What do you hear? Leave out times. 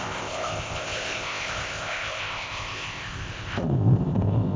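Big-rig diesel semi-truck engines revving hard, the engine note climbing and dropping repeatedly.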